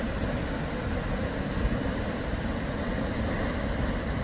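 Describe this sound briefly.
Río Bonito waterfall and the whitewater below it, rushing as a steady, loud noise of falling water.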